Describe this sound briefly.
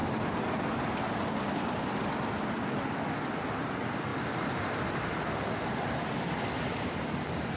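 Street traffic ambience.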